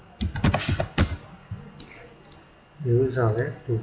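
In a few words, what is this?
computer mouse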